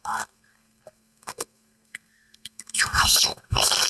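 Hand-handling noise on a vintage movie camera: a faint scrape near the start and a few tiny clicks, then two louder short rubbing scuffs about three seconds in.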